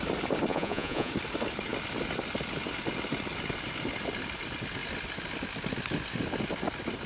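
Boeing Stearman biplane's radial engine running at low taxi power, a steady, uneven run of rapid knocking firing pulses.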